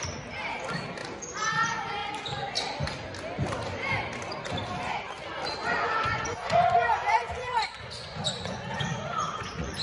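Basketball game sounds in a gym: a basketball bouncing on the hardwood court in repeated thuds, with spectators' voices shouting over the play.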